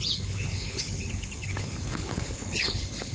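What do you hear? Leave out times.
Outdoor rural ambience: scattered short bird chirps and calls.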